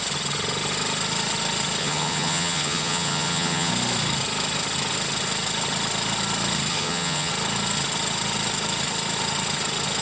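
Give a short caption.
Yamaha Mio 125 scooter's fuel-injected single-cylinder engine running steadily at a raised idle with the throttle held slightly open, just after a throttle-body and combustion-chamber cleaning, while the ECU relearns its idle.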